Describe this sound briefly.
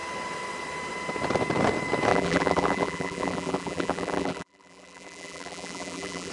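UH-60 Black Hawk helicopter running, first heard from inside the cabin as a steady engine noise with a high whine.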